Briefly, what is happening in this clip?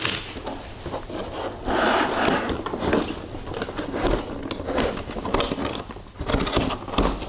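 Cardboard packaging scraping and rustling while a packaged RC crawler is lifted, turned over and pulled from its box insert, with irregular knocks and clatters.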